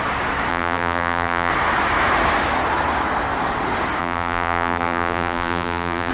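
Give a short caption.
Street traffic.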